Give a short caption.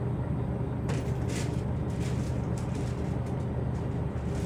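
A steady low mechanical hum, like distant vehicles.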